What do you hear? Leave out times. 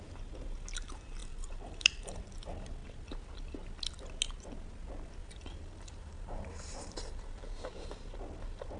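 Person chewing and biting butter chicken and naan, with many short sharp wet mouth clicks throughout. A low steady hum runs underneath.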